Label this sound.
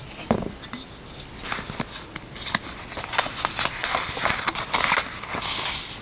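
paper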